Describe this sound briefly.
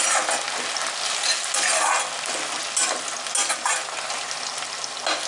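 Sliced onions, fried well and browned, sizzling in oil in a metal kadai while a metal spatula stirs them.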